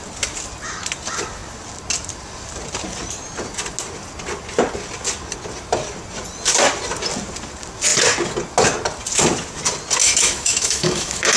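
Rotten wooden fence boards and the vines tangled through them cracking, creaking and snapping as they are pulled apart. The cracks come singly at first, then more often, with a dense crackle near the end as the loudest part.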